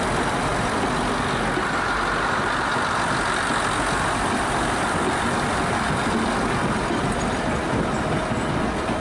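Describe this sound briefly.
First-generation diesel multiple unit's underfloor diesel engines running steadily as the railcars roll past.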